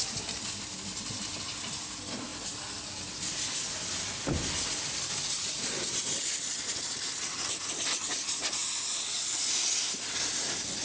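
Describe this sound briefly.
Compressed-air blow gun hissing steadily as it blows a part dry.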